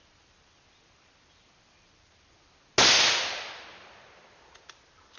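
A single shotgun shot at a gobbler, about two and a half seconds in: one sharp blast that echoes away through the woods over a second or so. A few faint clicks follow near the end.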